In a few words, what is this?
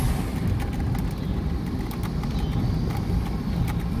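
car interior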